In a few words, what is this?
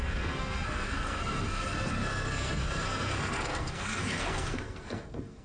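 machinery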